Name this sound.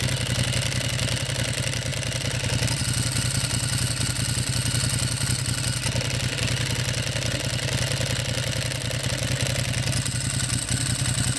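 motorcycle engine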